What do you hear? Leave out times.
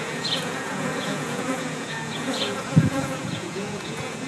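Green bottle flies and yellowjackets buzzing at close range, a steady low hum of wingbeats.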